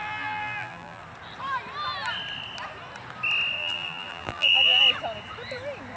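Referee's whistle blown in three sharp, steady blasts, the last and loudest about five seconds in, signalling the play dead. Spectators shout just before the whistle.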